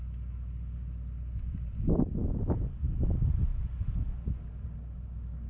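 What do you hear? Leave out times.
Wind rumbling on the camera's microphone at an exposed mountain summit, steady and low.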